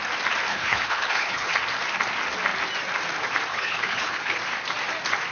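An audience applauding steadily: a dense, even patter of many hands clapping.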